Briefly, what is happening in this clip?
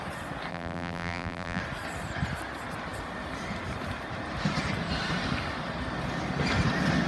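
A locomotive-hauled train approaching in the distance.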